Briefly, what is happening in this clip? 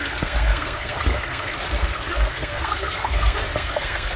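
Small stream of water trickling and splashing steadily over rocks in a little cascade, with occasional low rumbles coming and going underneath.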